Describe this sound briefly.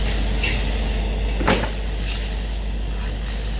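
Steady low rumble of outdoor site noise.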